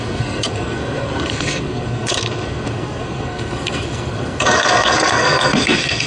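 Magnavox console record changer cycling: a few faint clicks at first, then from about two-thirds of the way in a dense clatter of mechanical clicks and rattles as the changer mechanism runs to drop the next record.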